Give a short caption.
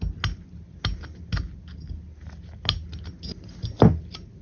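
Rust being scrubbed and scraped off a corroded iron axe head by hand. A small brush makes short separate strokes.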